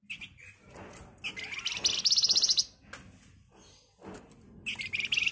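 Caged flamboyan songbird, a small brown babbler, giving a short high note followed by two fast, dense rattling trills ('ngebren'). The first trill, about a second in, is the louder; the second comes about four and a half seconds in.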